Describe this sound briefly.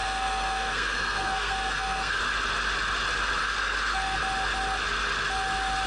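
Morse code beeping: a single steady tone keyed in dots and dashes over a loud static hiss.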